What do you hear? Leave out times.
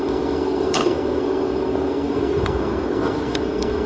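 A steady mechanical hum from shop equipment, with a few light clicks and knocks as parts are handled on the oil drain pan.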